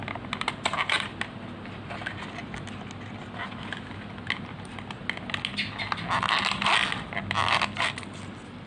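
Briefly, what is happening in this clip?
Cardboard 3D puzzle pieces handled up close: scraping and rubbing against each other, with small clicks as tabs are pushed into slots, in irregular bursts.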